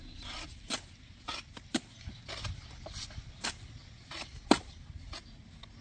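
A mason's steel trowel scooping mortar from a metal wheelbarrow and laying it along a straightedge: irregular scrapes and sharp clinks of the trowel, the loudest a sharp knock about three-quarters of the way through.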